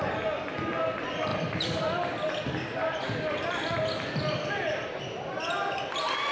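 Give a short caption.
A basketball bouncing on a hardwood gym floor, with sharp knocks scattered through, over a continuous mix of crowd and player voices that echo in a large gymnasium.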